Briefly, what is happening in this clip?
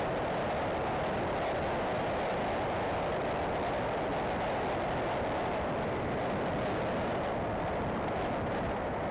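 Motorcycle riding at a steady speed: a loud, unbroken rush of wind and road noise over the engine, with no gear changes or revving.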